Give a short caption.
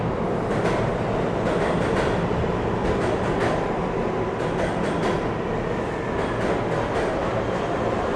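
Kawasaki R143 subway train pulling out of an underground station and gathering speed, wheels clacking over the rail joints.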